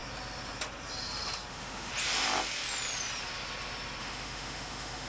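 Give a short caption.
Lorry-mounted hydraulic crane working, its truck engine running steadily as the brick grab sets down a pallet of bricks and lifts away.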